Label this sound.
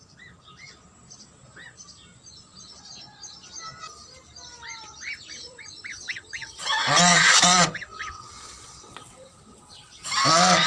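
goose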